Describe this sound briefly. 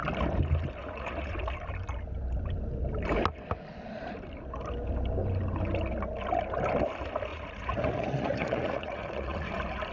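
Seawater rushing, splashing and gurgling around a camera held in the water beside a moving boat, over a steady low rumble, with frequent sharp splashes.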